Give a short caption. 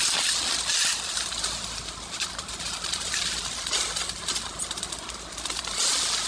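Dry brush, leaves and twigs rustling and snapping as a person pushes through and handles dense undergrowth, with a string of irregular sharp cracks over a steady hiss of leaves.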